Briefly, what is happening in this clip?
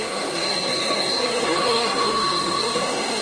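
Vintage Kirby Heritage Turbo upright vacuum with a 13-inch cleaner head running while it is pushed over carpet. The motor sounds as a steady rush of air with a constant high whine on top.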